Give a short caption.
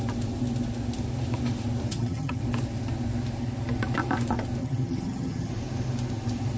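Plastic spatula stirring and tapping fried rice in a nonstick frying pan: scattered clicks and scrapes.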